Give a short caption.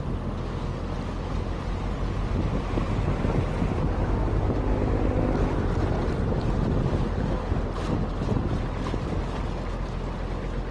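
Canal boat's motor running with a steady low hum under water wash and wind on the microphone.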